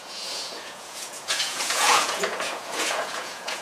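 A large sheet of paper rustling and crackling as it is handled, in a run of brisk bursts that is loudest around the middle.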